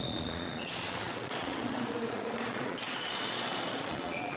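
Table tennis ball clicking sharply off the rackets and the table in a rally, several separate knocks each with a short high ring.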